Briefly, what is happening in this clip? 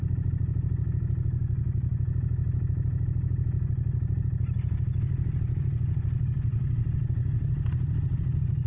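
Yamaha MT-07's 689 cc parallel-twin engine running steadily while riding.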